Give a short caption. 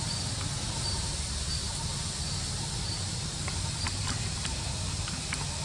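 Insects chirping in even, repeating pulses over a steady low rumble, with a few faint brief clicks and taps.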